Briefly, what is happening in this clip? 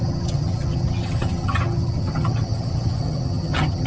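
Steady diesel engine drone from the idling Mahindra 475 DI tractor and the working JCB 3DX backhoe loader, with scattered knocks and clatters as the backhoe's bucket tips soil into the tractor trolley.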